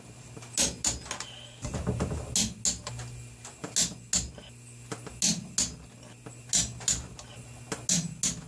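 A hand wrench ratcheting in short strokes, sharp clicks coming in pairs about every second and a half, as the exhaust manifold nuts are run down on the cylinder head.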